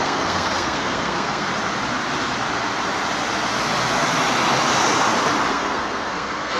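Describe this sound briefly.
City street traffic: articulated buses, a box truck and cars passing one after another.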